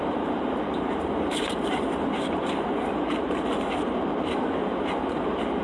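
A bite into a crusty-roll vegetable sandwich about one and a half seconds in, then scattered crunchy chewing clicks, over a steady background hiss.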